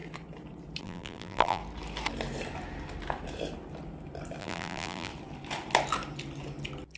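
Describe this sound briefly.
Close-up eating sounds: spicy packaged chicken feet being bitten and chewed, with repeated wet clicks and crunches.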